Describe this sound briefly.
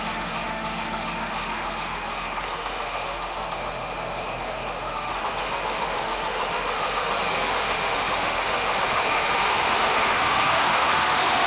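John Deere 4440 tractor's six-cylinder turbocharged diesel engine idling steadily.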